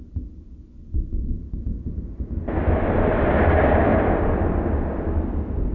Altstadt, Düsseldorf, Deutschland - Düsseldorf, Bridge Oberkassel, bridge abutment
Inside the bridge abutment of the Oberkasseler bridge. The sounds of car traffic and trams passing by and reverbing in the inner bridge hall.
This recording is part of the exhibition project - sonic states
soundmap nrw - topographic field recordings, social ambiences and art places